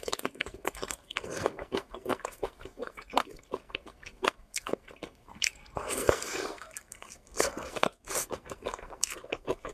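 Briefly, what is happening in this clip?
Close-miked eating of crispy fried chicken drumsticks coated in sauce: bites through the crisp crust and chewing. A steady run of sharp crackles.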